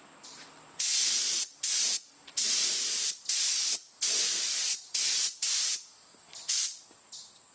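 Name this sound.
spray gun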